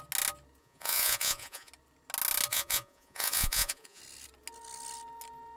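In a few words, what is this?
wood rasping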